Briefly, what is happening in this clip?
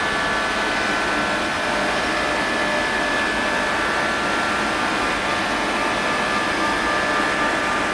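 CNC woodworking machining centre's router spindle running at high speed as it machines a wooden board, a steady loud noise carrying several high whine tones.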